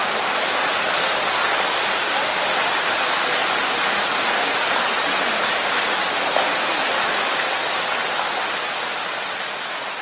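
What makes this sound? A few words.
water jet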